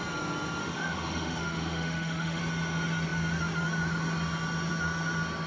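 LG Hom-Bot Square robot vacuum running on carpet: a steady motor and suction-fan hum with a high whine that wavers slightly in pitch as it drives across the pile.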